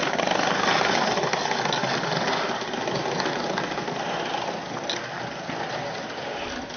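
Hornby Class 37 model diesel locomotive running along its track: its small electric motor whirring with wheel-on-rail noise, loudest about half a second in and then gradually fainter.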